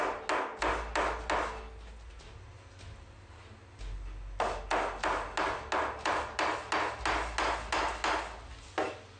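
A yellow soft-faced mallet tapping wrought-iron-head nails through vinyl edging into a wooden shield rim. The quick, light taps come at about four a second in two runs, with a pause of about three seconds between them, and one last tap near the end.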